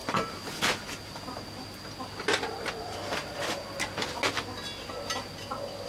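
A rusted steel hoe blade clinking and knocking against a wooden block and concrete as it is handled and shifted: about five sharp, separate taps spread over several seconds.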